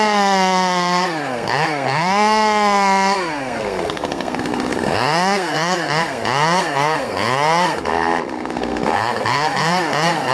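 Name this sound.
chainsaw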